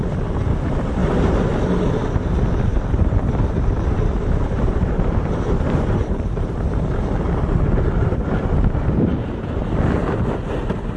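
Wind buffeting a mobile phone's microphone: a loud, steady rushing noise with small surges and no clear tone.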